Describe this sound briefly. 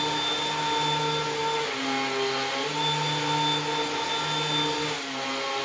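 DeWalt DW734 benchtop thickness planer running as an ash board feeds through it, a steady whine with several tones.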